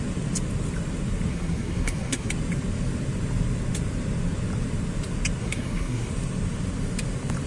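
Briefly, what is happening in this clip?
Car cabin noise while driving in slow city traffic: a steady low rumble of engine and tyres, with a few faint, sharp clicks here and there.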